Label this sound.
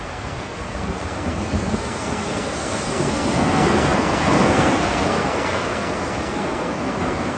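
ambient noise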